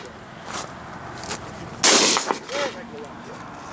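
A single loud rifle shot from a prone shooter about halfway through, with a short echo, part of a slow string of shots.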